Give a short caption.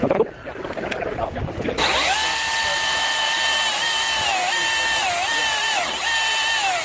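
Cordless Milwaukee chainsaws cutting through logs: a high electric motor whine with chain noise. The pitch dips again and again as the chain bites into the wood and the motor slows under load.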